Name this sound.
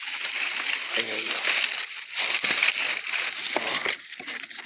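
footsteps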